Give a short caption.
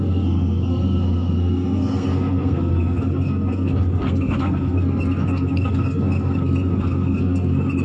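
Zoomlion hydraulic excavator's diesel engine running steadily under working load, heard from inside the cab as the arm and bucket level dirt, with a few brief scrapes and knocks from the bucket against the ground.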